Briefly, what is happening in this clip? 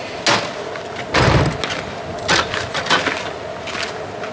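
A truck camper's rear door being opened and shut and a folding metal step ladder knocking as a person climbs out: a string of short knocks and clatters.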